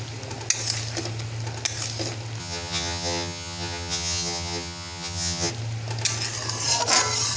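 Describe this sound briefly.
Metal spatula stirring and scraping a thick masala paste in an aluminium kadhai, the spiced paste sizzling and bubbling as it cooks.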